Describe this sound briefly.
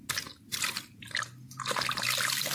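Water splashing and sloshing irregularly, with many sharp clicks and crackles in between.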